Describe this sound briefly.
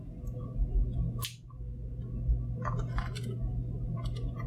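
Blue plastic pry tool clicking and scraping against the power bank's loose LED display module, circuit board and plastic case: scattered small clicks.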